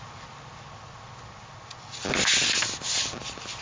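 Sheets of paper being handled and slid against each other on a desk: a quiet start, then a rustle with a few sharp crinkles from about two seconds in.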